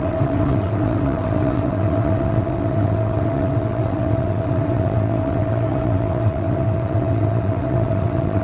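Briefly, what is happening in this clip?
Cabin noise of a BAe Avro RJ100 airliner in descent: the steady rush of its four Honeywell LF507 turbofan engines with a strong, steady whine. The whine dips a little.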